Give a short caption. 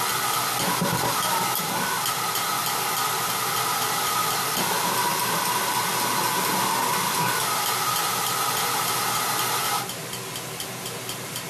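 Air rushing through a burner test rig.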